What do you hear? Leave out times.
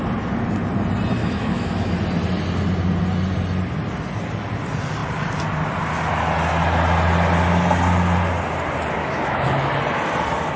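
Motor vehicle driving in traffic: a steady low engine drone with road and tyre noise, swelling and easing a few times.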